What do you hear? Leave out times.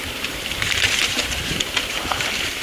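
Mountain bike rolling fast down a dry dirt forest trail: continuous crackle of the tyres over leaf litter and loose ground, with many sharp clicks and knocks from the bike rattling over bumps.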